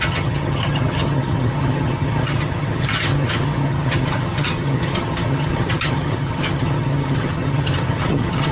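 Scattered metallic clicks and clinks from a hand tool working the mini bike's motor-mount hardware, about a dozen at uneven intervals, over a steady low hum.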